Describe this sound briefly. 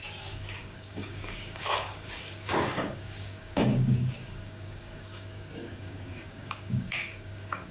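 A handful of light, scattered clicks and taps from a red plastic measuring spoon and a soy sauce sachet being handled over a small bowl as the sauce is poured.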